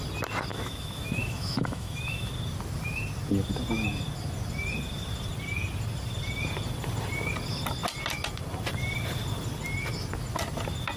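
A bird repeats a short rising call note about twice a second, over a steady high insect buzz that comes and goes. Sharp clicks and knocks from handling the air rifle and its scope cut in a few times, a quick cluster of them past the middle.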